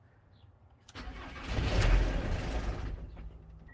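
Ford Transit 2.4 TDDI Duratorq diesel cranked on the starter with its crank angle sensor unplugged, to build oil pressure before a real start. It briefly fires, which its older mechanical injectors allow. The sound starts about a second in, is loudest around two seconds, then fades out as the engine dies.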